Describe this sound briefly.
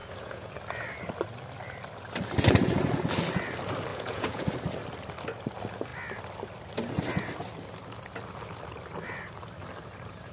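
Crows cawing now and then, over a faint steady low hum.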